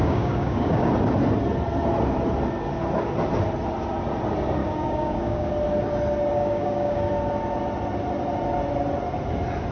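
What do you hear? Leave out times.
Kawasaki C151 metro train running between stations, heard on board: a continuous rumble of wheels on rail with a faint steady motor whine.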